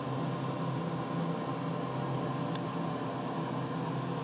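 Steady hum of a kitchen appliance's fan motor, with a few fixed tones in it and no change in level. A single brief tick about two and three-quarter seconds in.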